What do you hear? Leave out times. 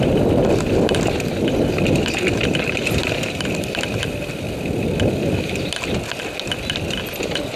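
Mountain bike riding down a dirt trail: tyres rumbling over the ground, rising and falling with speed, while the bike's frame and chain rattle and click sharply over bumps.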